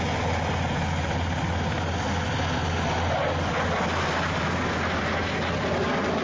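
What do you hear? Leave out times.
Steady drone of an NH90 helicopter's twin turboshaft engines running close by.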